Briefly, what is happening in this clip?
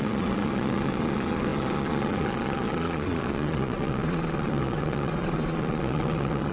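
Old carbureted car engine running just after a cold start, heard from inside the cabin.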